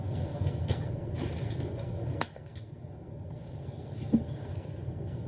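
Large cardboard LEGO box being handled and worked open: scattered scrapes, creaks and clicks, with a sharp click about four seconds in. Under it a steady low rumble drops away about two seconds in.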